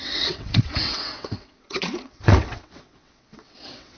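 Rustling and handling noise, then a small knock and a single loud, dull thump about two and a half seconds in.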